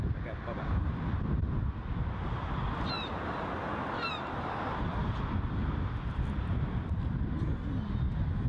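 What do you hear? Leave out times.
Wind buffeting an outdoor microphone, a steady gusty rumble.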